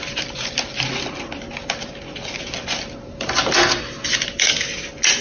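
Paper rustling and crinkling as a rolled paper lantern is handled and taped together, with scattered light clicks. Two sharp snaps come near the end.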